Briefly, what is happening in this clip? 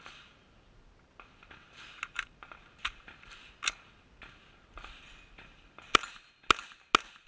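AR-style rifle firing rapid strings of shots, two to six cracks at a time with short pauses between strings.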